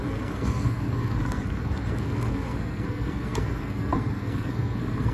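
Lamb and masala gravy bubbling and sizzling softly in a pot, with a few light knocks of a wooden spoon against the pot as it is stirred, over a steady low hum.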